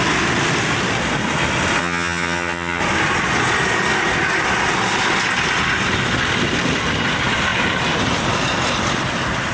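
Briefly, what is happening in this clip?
Claas Lexion 770 Terra Trac combine harvesting corn with its 8-row corn picker header: engine and threshing machinery running as one loud, steady noise.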